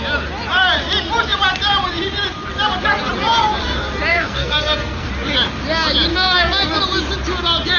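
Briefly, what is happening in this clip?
Many voices talking and calling at once, overlapping into a babble with no clear words.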